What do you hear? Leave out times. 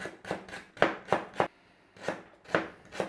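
Chef's knife slicing lemongrass stalks into thin rings on a plastic cutting board.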